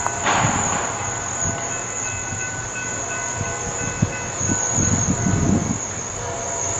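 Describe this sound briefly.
A train rolling by, its rumble swelling and fading, with a couple of sharp clanks. A steady, high-pitched insect drone runs underneath.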